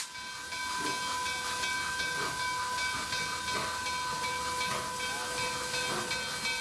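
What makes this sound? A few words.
steam locomotive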